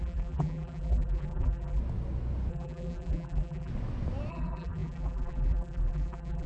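Outdoor futsal game at a distance: a steady low rumble throughout, a player's shout from across the pitch about four seconds in, and two sharp knocks, one early and one near the end.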